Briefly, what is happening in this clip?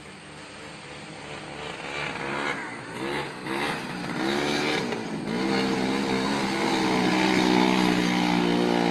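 Engine of a Honda single-seat off-road buggy revving up and down as it slides in circles on loose dirt, its pitch rising and falling over and over.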